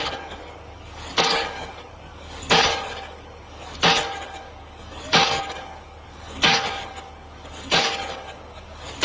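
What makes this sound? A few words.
pile driver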